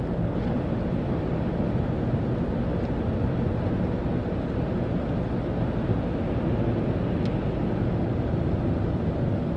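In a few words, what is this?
car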